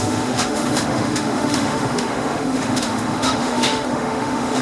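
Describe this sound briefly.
Cabin noise inside a Heuliez GX417 articulated city bus under way: the drivetrain drones steadily with a whine, while the body and fittings rattle and click.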